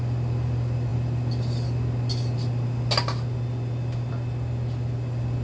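Steady low mechanical hum of a kitchen appliance or fan, with a few light clinks and taps of kitchen utensils around the middle, the sharpest about two and a half seconds in, as a custard mixture is strained.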